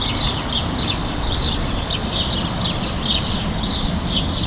Berlin: Vermessungspunkt Maybachufer / Bürknerstraße - Klangvermessung Kreuzkölln ::: 22.05.2011 ::: 05:22
22 May 2011, 05:22